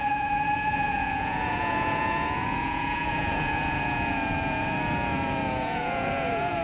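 Emax Tinyhawk 2 micro FPV drone's brushless motors and propellers whining in flight, heard from the onboard camera. Several close pitches hold nearly steady, then slide lower over the last couple of seconds.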